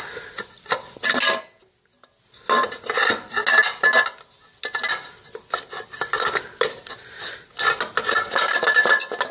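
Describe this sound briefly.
Steel power steering reservoir can on a tractor pump being handled and worked into place: irregular metal clinks, knocks and clatter, some with a brief metallic ring.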